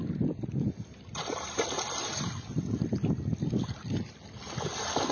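A large hooked fish thrashing and splashing at the surface of shallow water: one bout of splashing about one and a half seconds in, then a bigger, louder burst of splashing near the end. Wind buffets the microphone throughout.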